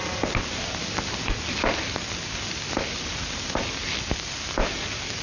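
Slow, cautious footsteps on a hard floor: single sharp taps spaced about a second apart, irregularly, over a quiet background.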